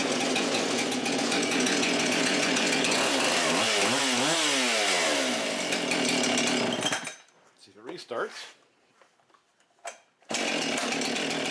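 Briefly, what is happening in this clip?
Husqvarna 576XP two-stroke chainsaw running after a repair. It is revved in several quick blips that rise and fall, settles back.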